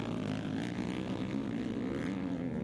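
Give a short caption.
Several motocross dirt bike engines running on a track, their pitch wavering as the riders work the throttles.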